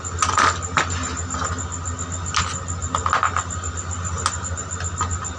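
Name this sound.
screwdriver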